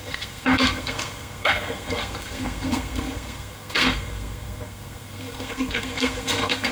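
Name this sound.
plastic parts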